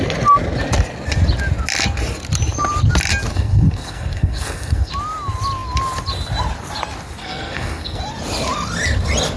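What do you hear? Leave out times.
Man whistling a tune in short phrases over the electric motor whine and tyre noise of an Arrma Big Rock RC monster truck driving on tarmac. A few sharp knocks.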